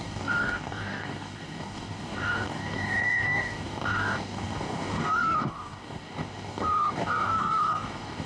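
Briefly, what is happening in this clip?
A person whistling a slow tune, one pure note at a time, some notes held with a waver and some sliding, ending in a run of short, falling notes.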